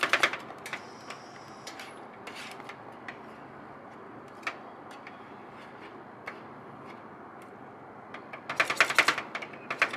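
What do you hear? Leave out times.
Metal spatulas rapidly chopping and scraping on the frozen steel plate of a rolled-ice-cream griddle. They come in four short bursts of quick strokes.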